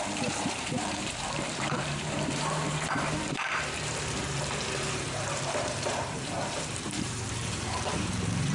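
Chicken and vegetables sizzling in a frying pan as they are stir-fried, with the utensil scraping and knocking against the pan a few times. The loudest knocks come a little before the middle.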